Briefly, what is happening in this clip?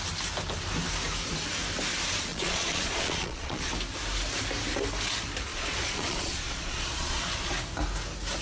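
Rustling and scuffing of clothing and body against rock as a miner crawls through a narrow tunnel, with a few faint knocks over a low steady hum.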